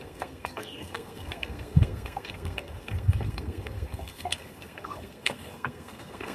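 Flock of domestic turkeys foraging: scattered, irregular pecking clicks on dry ground, with a few short soft calls and some low thumps.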